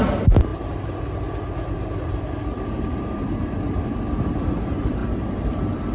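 A sharp thump about half a second in, then a steady low hum with a faint high-pitched whine over it.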